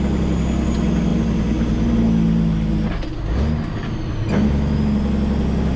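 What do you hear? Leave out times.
CAT C15 diesel engine of a Peterbilt 379 semi-truck running steadily under load with a high whine.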